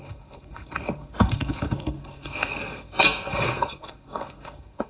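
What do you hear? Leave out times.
A person biting and chewing crunchy food close to the microphone, in irregular crunches.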